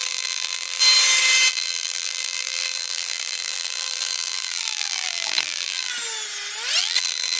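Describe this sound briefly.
Handheld router with a radius (roundover) bit cutting the edges of wooden stair treads: a high motor whine over a hiss of cutting.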